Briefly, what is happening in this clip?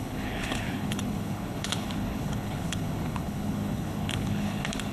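Scattered light clinks and knocks of a metal mess-kit lid pan being handled while tea is drunk from it.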